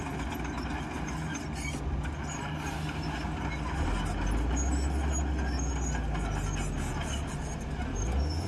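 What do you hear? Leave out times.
Heavy diesel earthmoving machinery working.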